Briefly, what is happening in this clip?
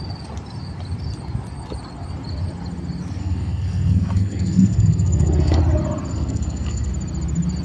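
Street ambience while walking on a concrete sidewalk.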